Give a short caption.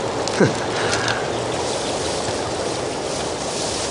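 Outdoor country ambience.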